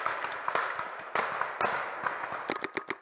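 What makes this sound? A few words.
paintball marker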